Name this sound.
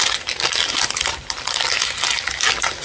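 plastic packaging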